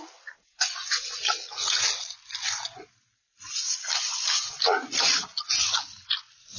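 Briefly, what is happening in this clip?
Close-miked chewing and gnawing of lamb-leg meat and tendon: runs of crunchy, clicky mouth sounds in bursts with short pauses.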